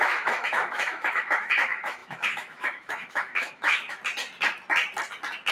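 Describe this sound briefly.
Audience applauding.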